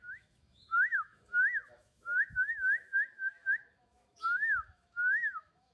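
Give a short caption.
Clear high whistles repeated over and over: quick runs of three to five short rising notes, alternating with single notes that rise and fall.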